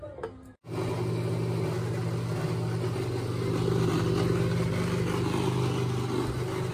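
Philips mixer grinder's motor running steadily at full speed, grinding chopped onions, tomatoes and green chillies into a masala paste. It cuts in abruptly about half a second in.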